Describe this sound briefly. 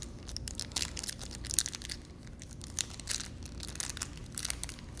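Crinkling and rustling of a grinder pump's data tag being handled and worked onto its power cable, with many small irregular clicks and crackles close to the microphone.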